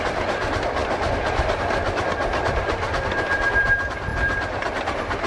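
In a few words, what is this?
steam train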